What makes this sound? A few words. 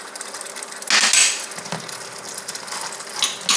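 cooking utensils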